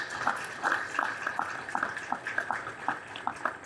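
A small crowd of guests clapping their hands in applause, the claps thinning and fading toward the end.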